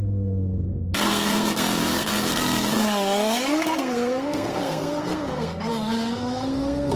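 Turbocharged five-cylinder engine of a tuned Audi TT RS drag car, first heard muffled from inside a car's cabin. It is then heard from the start line, revving up and down as the car is held for launch, then accelerating away with the engine pitch climbing steadily.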